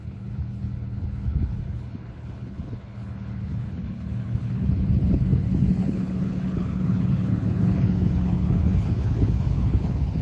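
Vehicle engine running steadily with irregular low thumps, growing louder about four and a half seconds in.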